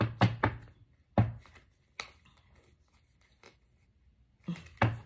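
Tarot cards being handled on a table: a series of sharp snaps and taps. There is a quick cluster at the start, single ones about one and one and a half seconds in, a pause, then another cluster near the end.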